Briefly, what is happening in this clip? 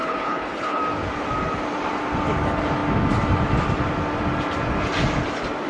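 Boeing 777-200ER airliner's jet engines droning steadily on final approach just before touchdown.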